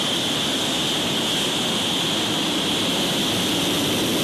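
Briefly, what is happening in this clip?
F-15E Strike Eagle twin jet engines running on the ramp: a steady turbine whine over a rushing noise.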